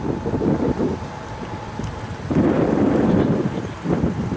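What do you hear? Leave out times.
Indistinct voices outdoors in loud, irregular bursts.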